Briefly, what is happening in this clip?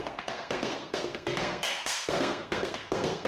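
Flamenco palmas.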